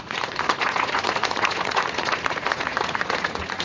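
Audience applauding: many hands clapping in a dense, steady patter that starts just after a brief pause.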